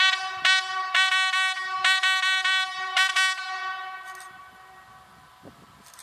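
Newag Impuls 2 (EN63H) hybrid multiple unit playing its RP1 train horn as a 'concert': a quick series of short, loud two-tone toots starting under half a second in and lasting about three seconds, then fading out.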